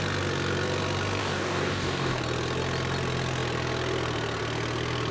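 Mahindra Arjun 605 DI MS 4WD tractor's four-cylinder diesel engine running steadily under load as it pulls a sack-weighted tined plough through dry soil.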